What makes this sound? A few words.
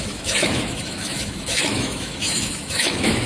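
paper cup machine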